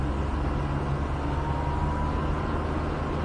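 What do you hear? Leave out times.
Car engine and tyre noise heard from inside the cabin as the car drives slowly along a concrete road, picking up speed.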